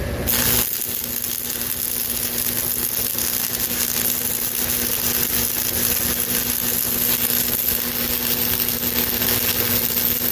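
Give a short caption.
Electric arc welding: the steady crackle and hiss of a stick-welding arc laying beads on a steel tube, stopping and restarting a few times with short pauses.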